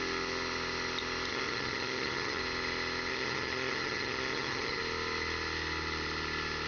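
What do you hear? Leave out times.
Small 12-volt vacuum pump, drawing just under 3 amps, running steadily as the load on a homemade PWM motor controller. Over it sits a steady high-pitched whine from the controller's MOSFET switching.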